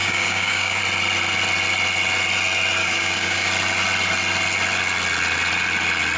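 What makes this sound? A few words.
bulldozer engine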